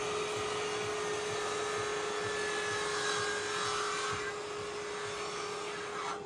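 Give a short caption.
Dust extractor hooked to a mitre saw, running with a steady hum and rushing air.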